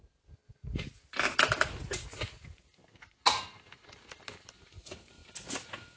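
Scuffing and clicking as someone passes through a heavy old wooden door into a stone room, with one sharp knock about three and a half seconds in that rings briefly in the room.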